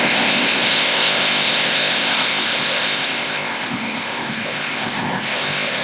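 A rock band's loud instrumental passage: distorted electric guitar and bass holding chords under a dense, hissing wash of cymbals, with no singing.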